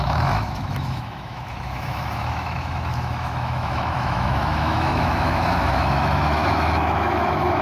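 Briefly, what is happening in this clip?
Several Belarus tractors' diesel engines labouring together at full load to pull a heavily loaded sugarcane trolley.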